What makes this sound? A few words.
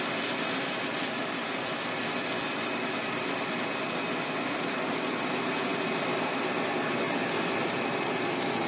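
shop vac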